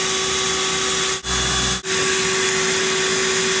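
Bee vacuum running steadily with a constant motor hum. Two short dropouts break it about one and a half seconds in, with a brief low rumble between them.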